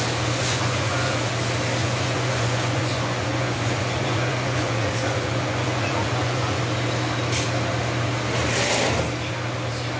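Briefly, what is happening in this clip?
A steady low machine hum.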